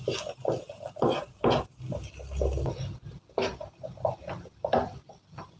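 Wooden spatula stirring and scraping a pan of boiled chickpeas with chopped onion and mango in a nonstick frying pan, in irregular strokes about every half second to second.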